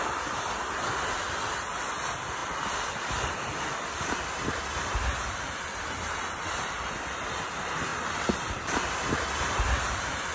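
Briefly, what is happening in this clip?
Plastic saucer sled being dragged over packed snow, a steady scraping hiss, with now and then a soft low thump.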